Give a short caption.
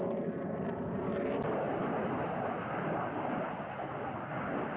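F-22 Raptor's twin Pratt & Whitney F119 afterburning turbofans running loud and steady through a display pass.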